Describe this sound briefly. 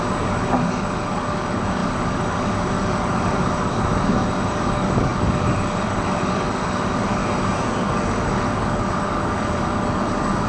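Three-wheel electric forklift running.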